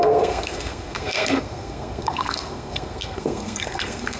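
A metal ladle knocks against a stainless steel saucepan with a short ring at the start, followed by quiet scattered clinks and a soft splash as soup is ladled into a ceramic bowl.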